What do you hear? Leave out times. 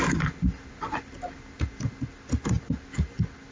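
Typing on a computer keyboard.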